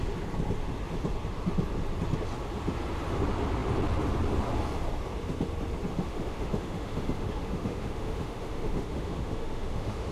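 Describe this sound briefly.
Indian Railways ICF passenger coach running at speed: a loud, steady rumble with the clickety-clack of the wheels over rail joints, heard at the open coach doorway.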